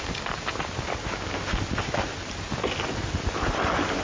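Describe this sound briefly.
Horses' hooves thudding and clattering irregularly as a group of mounted riders comes up at pace, over a steady hiss.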